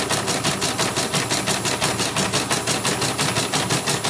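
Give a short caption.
CNY E900 computerised embroidery machine stitching at speed during a test run after repair, with its covers off.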